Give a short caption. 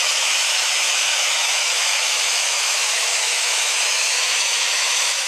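Diesel pulling tractor's engine running wide open, loud and steady, as it drags a weight-transfer sled down the track.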